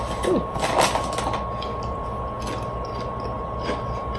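A few faint crinkles and clicks from a chip bag being handled in the first second and a half, then only a quiet steady hum with a thin high tone.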